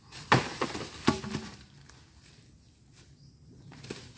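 Two heavy knocks about a second apart, the second with a short rattle after it, as a coconut-palm log is handled and set down on the ground.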